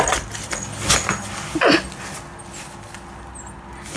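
A cat scrabbling inside a cardboard box, its claws and body scratching and rustling against the cardboard as it paws at a toy, with a few sharp scrapes in the first two seconds, the loudest just before two seconds in, then quieter.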